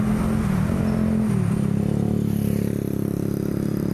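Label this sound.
motor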